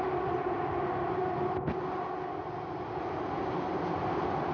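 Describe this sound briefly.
Cabin of an MTR M-Train metro car running through a tunnel: a steady loud rumble of wheels and running gear with a hum of a few steady tones.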